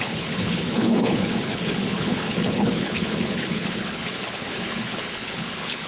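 Steady rain falling, with single drops striking close by, under a low rumble of thunder that swells about a second in and dies away over the next few seconds.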